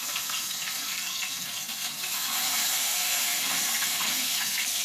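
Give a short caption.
Oil sizzling and hissing in a frying pan over a gas burner.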